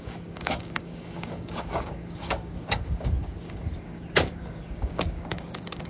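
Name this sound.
RV awning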